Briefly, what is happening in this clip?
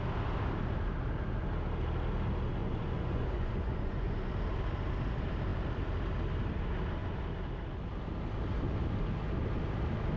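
Triumph Tiger 1200's three-cylinder engine running as the motorcycle rides along, over a constant rush of wind and road noise.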